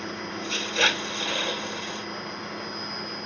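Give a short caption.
Wood lathe running with a steady hum while a hand-held gouge cuts the spinning wooden handle blank down in diameter.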